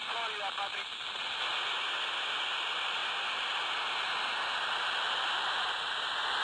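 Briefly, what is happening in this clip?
Handheld Baofeng BF-F8+ radio's speaker tuned to the SO-50 satellite downlink.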